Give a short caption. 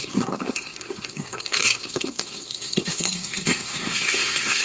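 Irregular clicks and knocks of a steel pipe wrench and plastic compression fittings being worked on black poly water pipe.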